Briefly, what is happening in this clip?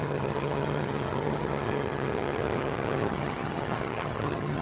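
Kubota M6040SU tractor's diesel engine running steadily as its front blade pushes mud and water through a flooded field.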